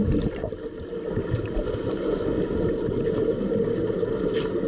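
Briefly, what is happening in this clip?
Underwater swimming-pool sound picked up by a submerged camera: a steady hum over a muffled wash of water noise, with a few dull thumps.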